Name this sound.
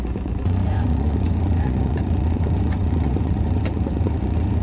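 utility vehicle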